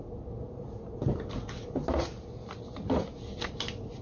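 Tarot cards and a small paper guidebook handled on a wooden table: three soft knocks about a second apart as the deck is set down and the booklet taken up, then lighter ticks as its pages are turned.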